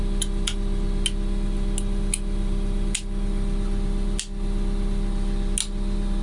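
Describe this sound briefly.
Caterpillar CW34 roller's diesel engine running steadily, heard inside the cab.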